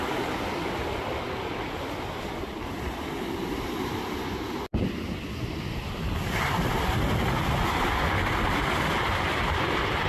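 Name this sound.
wind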